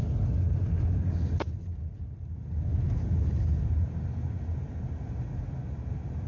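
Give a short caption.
Steady low rumble of a moving car heard from inside the cabin.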